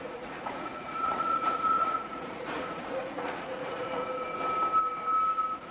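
Train wheels squealing on curved track, a wavering high whine with clicks from the rail joints. About six seconds in the sound changes suddenly to a louder, higher-pitched squeal of a train moving through the curves.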